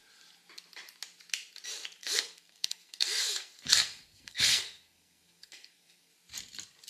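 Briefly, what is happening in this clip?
Tool-handling sounds: steel drill bits clicking in a plastic index case and a Metabo cordless drill being handled and fitted with a bit, with irregular clicks and knocks.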